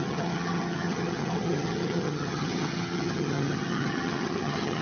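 Off-road vehicle's engine running steadily under load as it drives through muddy water, with a constant wash of water and tyre noise. The engine pitch rises gently over the last couple of seconds.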